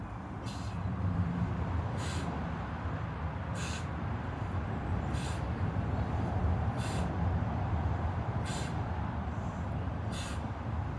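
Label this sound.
breathing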